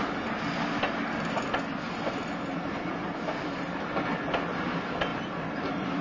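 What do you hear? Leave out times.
Passenger coaches of a steam-hauled train rolling past, a steady rumble with wheels clicking and knocking irregularly over the rail joints.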